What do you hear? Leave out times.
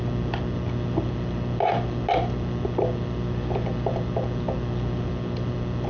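Spatula scraping thick pureed mustard out of a blender jar into a small glass jar.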